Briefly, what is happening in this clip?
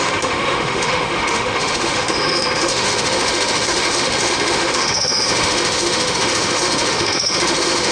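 Metal lathe motor starting up and running steadily while a boring bar counterbores a hole in the spinning workpiece.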